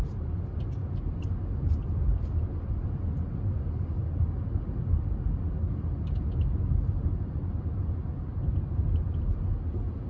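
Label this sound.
traffic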